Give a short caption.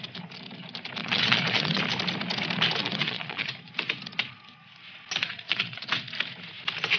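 Horses' hooves on packed dirt.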